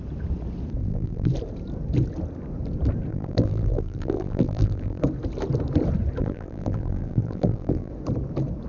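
Water slapping and knocking against a kayak's hull, with wind on the microphone and many small irregular knocks.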